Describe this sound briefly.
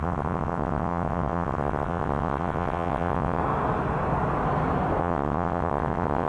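Boeing 787-9 Dreamliner jet airliner on final approach to land. Its engines make a steady jet noise that grows gradually louder as it nears.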